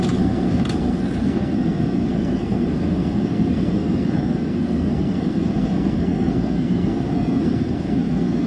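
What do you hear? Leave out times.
Desoldering work on a mouse circuit board: a few light clicks.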